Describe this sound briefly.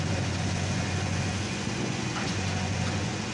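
Tata Hitachi TH86 backhoe loader's diesel engine running steadily as the backhoe arm digs soil.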